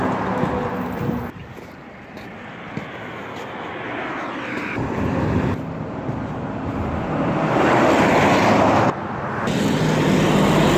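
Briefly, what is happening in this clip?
Road traffic going past close by.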